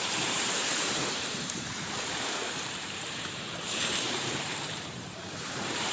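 Wind buffeting the microphone over small waves washing in on a lake shore, a steady rush of noise that swells louder about two-thirds of the way through and again near the end.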